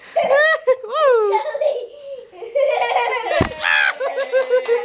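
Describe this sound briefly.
A young girl laughing hard in long runs of rapid, high-pitched pulses, breaking off for short pauses.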